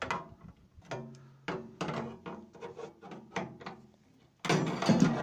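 Side cutters snipping through the sheet-metal tabs of a microwave's pre-scored bottom access panel, in a string of sharp metal snaps and clicks. Near the end comes a louder stretch of scraping and bending sheet metal as the panel is worked free of the casing.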